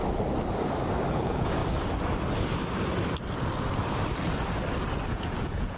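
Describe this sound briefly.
Strong wind buffeting the microphone, mixed with waves washing against the jetty's rocks.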